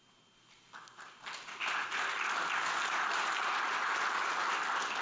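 Audience applauding. The clapping starts about a second in, builds to full strength, and is still going at the end.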